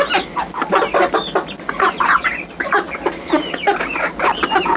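A flock of young chickens clucking and calling, many short overlapping calls, some rising and falling in pitch.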